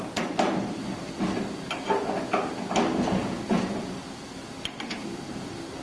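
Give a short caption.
Metal clanks and clicks as the guide rollers of an Eagle CP60H roll bender are adjusted by hand with a tool.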